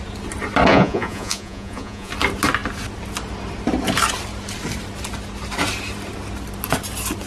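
Strips of tape and a cardboard model being handled while the tape is pressed onto a wing joint: scattered light rustles and clicks, with one louder knock about half a second in.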